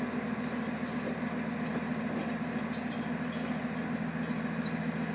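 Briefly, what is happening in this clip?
Heavy diesel engines of a bulldozer and a semi truck running at a steady pitch: a constant low drone with a light clatter over it.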